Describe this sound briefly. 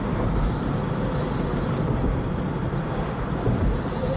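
Steady road and engine noise of a van driving at road speed, heard from inside its cabin.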